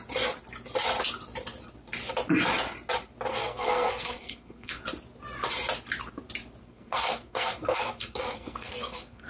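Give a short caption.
Close-up eating sounds: wet chewing and smacking of sauce-coated rice cakes and rice, with a spoon scraping and tapping inside a paper cup, in many short, sharp clicks.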